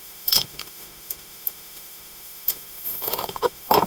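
Scattered light clicks and taps from handling the small metal and plastic parts of an RC excavator toy and setting them down on concrete, with a sharper click about half a second in and another near the end.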